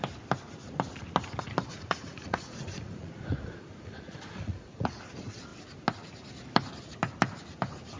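Chalk writing on a blackboard: a run of sharp, irregular taps and short scrapes as words are written, with a brief lull midway.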